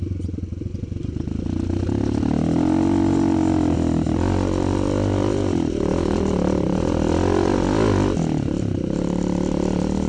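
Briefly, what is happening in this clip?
Kawasaki KLX 150 G dirt bike's single-cylinder four-stroke engine running under way on a rough trail.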